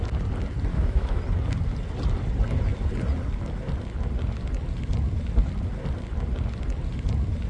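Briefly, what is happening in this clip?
Wind buffeting the microphone: a continuous low rumble that rises and falls with the gusts.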